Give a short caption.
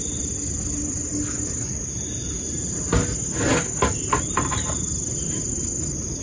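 Insects chirring in a steady high drone, with scattered knocks and thumps from bamboo poles and roof sheets being handled on the frame.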